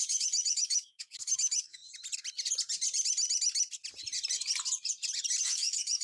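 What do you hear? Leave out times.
Olive-backed sunbirds singing.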